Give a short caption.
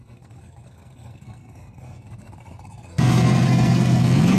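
Chevy II Nova drag car's engine held at high revs through a burnout.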